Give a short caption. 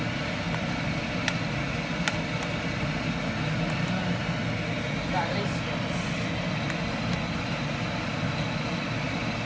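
A steady low rumble or hum that runs without change.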